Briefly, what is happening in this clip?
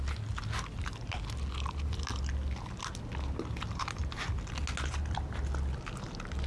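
Pitbull–German shepherd mix dog chewing and crunching raw meat right at the microphone.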